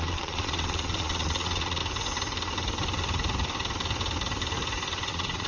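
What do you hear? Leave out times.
Mahindra tractor diesel engine running steadily, with a continuous low engine sound and no sudden changes.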